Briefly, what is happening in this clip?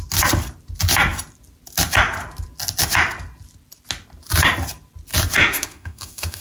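A kitchen knife cutting an onion on a wooden cutting board.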